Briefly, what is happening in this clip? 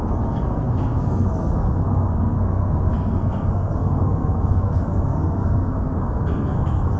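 Electric drive motor of an Old Town ePDL 132 pedal kayak humming low over a steady rumble.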